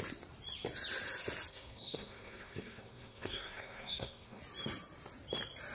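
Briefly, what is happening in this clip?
A steady, high-pitched drone of insects.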